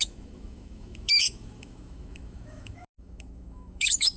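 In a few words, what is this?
lovebird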